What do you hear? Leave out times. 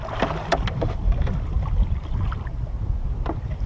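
Wind buffeting the microphone on a kayak in choppy sea, a steady low rumble.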